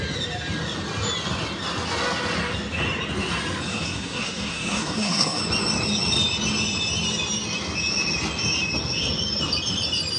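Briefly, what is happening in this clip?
Freight train tank cars rolling past close by, with a steady heavy rumble and clatter of steel wheels on the rails. High-pitched wheel squeal wavers and comes and goes over it.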